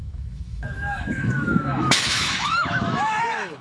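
A thin whistling tone slowly falling in pitch, then about two seconds in a sudden loud crack-like burst, followed by a jumble of short wavering high-pitched sounds that fade near the end.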